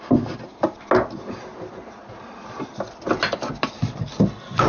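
Wooden strips that are stapled on being pried off a cut door piece with a small flat hand tool: light scraping with a few sharp clicks and snaps, the sharpest about a second in.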